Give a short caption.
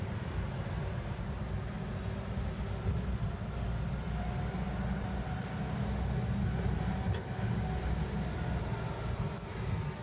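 Engine and road noise of a songthaew pickup truck, heard from its open back while it drives along a street.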